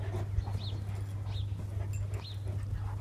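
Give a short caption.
Two Tornjak (Bosnian-Croatian shepherd) dogs play-wrestling on grass: faint panting and scuffling with a few brief soft vocal sounds.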